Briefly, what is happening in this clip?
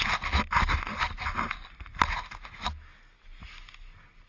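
Snow and fir branches scraping, crackling and thumping against the rider and the camera as he tumbles down through snow-laden trees, with many quick knocks.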